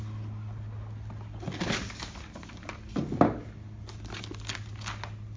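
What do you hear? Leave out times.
Paper and cardboard of a large gift box rustling and crinkling as it is handled and its card and ribbon are taken off.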